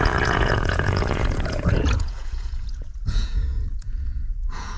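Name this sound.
diver breathing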